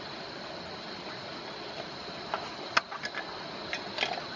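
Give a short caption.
Steady rush of a forest stream under a continuous high drone of night insects such as crickets.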